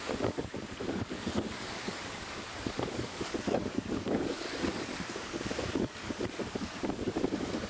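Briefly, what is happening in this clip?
Wind buffeting the microphone in uneven gusts over the rush of water along the hull of a sailing yacht heeled over and moving fast under sail.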